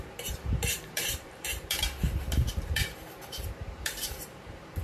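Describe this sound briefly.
Cutlery clinking and scraping against a bowl of pasta while eating, in many short, irregular strokes.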